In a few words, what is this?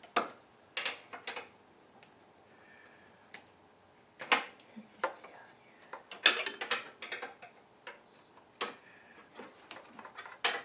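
ratchet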